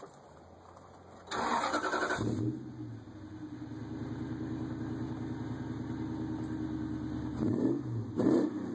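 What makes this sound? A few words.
truck exhaust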